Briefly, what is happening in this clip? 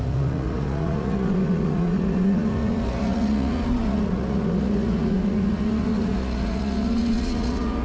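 Mazda MX-5's four-cylinder engine running hard on track, its note rising and falling with throttle and gears.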